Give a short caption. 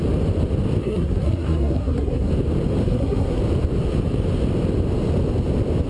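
Subaru Impreza rally car's flat-four engine pulling along a gravel stage, heard from inside the car, over the steady noise of tyres on loose gravel.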